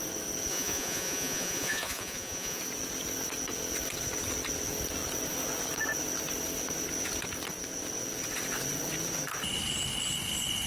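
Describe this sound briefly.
Night insects calling: one steady high-pitched trill through most of the stretch, with scattered sharp clicks and knocks.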